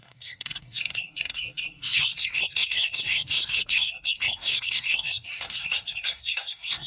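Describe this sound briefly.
Javan mynas (jalak kebo) chattering noisily in a dense run of rapid, overlapping calls and squawks. This is a lure recording meant to draw in wild mynas.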